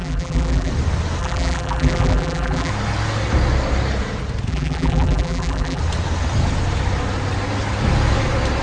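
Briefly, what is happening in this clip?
Engine of a moving motor vehicle running steadily, a motorcycle with sidecar among the convoy.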